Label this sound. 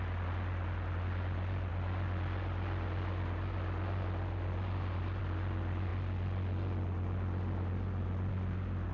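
lorry engine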